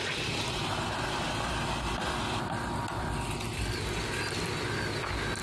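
Steady low outdoor rumble, with a few faint short clicks.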